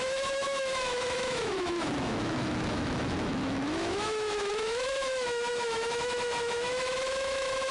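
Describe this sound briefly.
Walkera F210 racing quadcopter's brushless motors and propellers whining, heard from its onboard action camera, the pitch rising and falling with the throttle.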